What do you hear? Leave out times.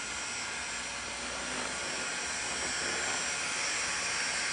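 Light clicks and knocks from handling the vinyl decal and blade on the plastic fairing.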